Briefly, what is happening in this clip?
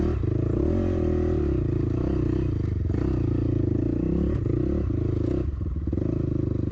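Dirt bike engine running hard under throttle as the bike is ridden along a steep, winding forest trail. The engine note drops briefly about half a dozen times as the throttle is shut off and opened again.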